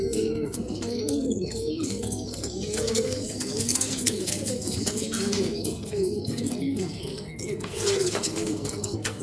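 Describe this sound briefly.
Several domestic pigeons cooing together in a loft, their low, rolling coos overlapping continuously.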